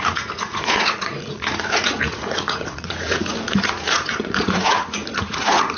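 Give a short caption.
A pit bull chewing a raw duck leg close to a microphone: wet, smacking bites with frequent irregular crunches of bone and gristle.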